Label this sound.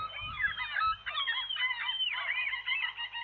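gull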